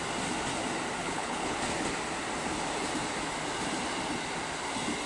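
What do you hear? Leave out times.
KiHa 85 series diesel multiple unit passing through the station without stopping, its diesel engines running and wheels rolling on the rails.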